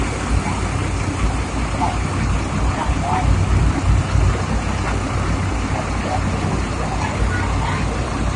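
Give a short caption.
Bus terminal ambience: a steady low rumble from large bus engines.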